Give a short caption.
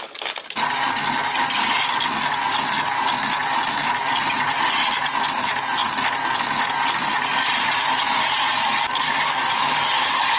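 Battery-powered plastic escalator track toy running.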